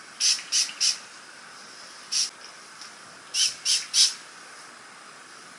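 A hand-held spray bottle of hair product spritzed onto damp hair roots in short, quick sprays: three in quick succession, one on its own, then three more.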